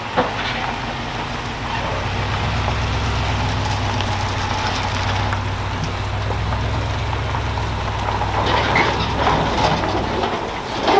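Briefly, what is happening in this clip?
Pickup truck engine running steadily as it tows a loaded car trailer away, with tyres crunching over gravel.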